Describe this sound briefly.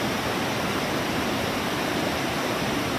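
Steady rush of a small mountain creek tumbling over rocks in shallow cascades.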